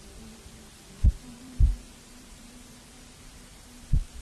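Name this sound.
microphone windscreen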